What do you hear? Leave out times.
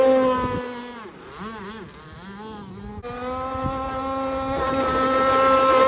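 Gasoline RC speedboat's two-stroke engine running at high revs, a buzzing whine whose pitch rises and falls with the throttle.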